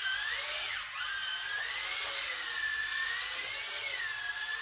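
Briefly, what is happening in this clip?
Kyosho Mini-Z AWD 1:24 RC car's small electric motor and drivetrain whining, the pitch rising and falling constantly as the throttle is worked through drifts.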